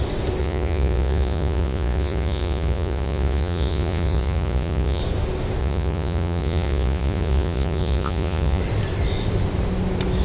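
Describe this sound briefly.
Outdoor ambience: a steady low rumble with a few light clicks.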